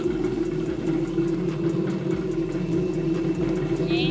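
Electric potato peeling machine running with a steady, loud hum. A brief high chirp comes near the end.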